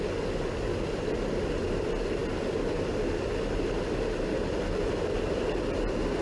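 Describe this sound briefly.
Steady low rushing of flowing creek water, even in loudness throughout.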